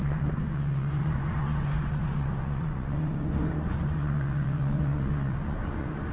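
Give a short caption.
A motor running steadily: a constant low hum at one pitch over a dense low rumble.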